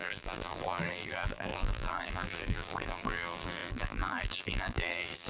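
Close-miked whispering and mouth sounds, mixed with a clear plastic bag of packing material being crinkled against the microphone, with sharp crackles throughout.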